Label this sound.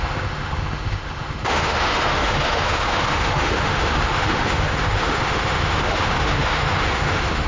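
running water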